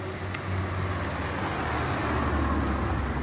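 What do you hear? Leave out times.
A car passing by.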